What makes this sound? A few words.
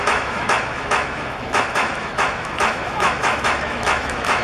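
clapping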